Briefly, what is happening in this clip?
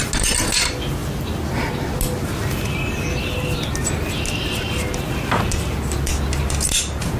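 Ramrod tapping and scraping inside a muzzleloading shotgun barrel as the charge is seated.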